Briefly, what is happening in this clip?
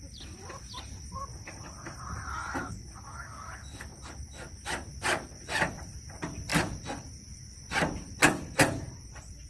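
Chickens clucking.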